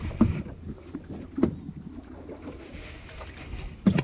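A few sharp knocks and thuds on a small boat: three of them, the loudest near the end, over a steady low background noise.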